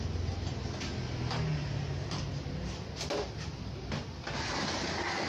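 Handling noise of a CRT television set being moved on a workbench: a sharp knock about halfway in, a lighter click just after, then a scraping as the set is swivelled round.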